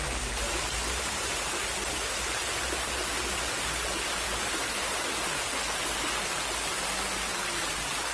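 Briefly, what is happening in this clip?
Small spring-fed waterfall falling in thin, rain-like strands off a moss-covered rock ledge hung with icicles, splashing steadily into a pool below.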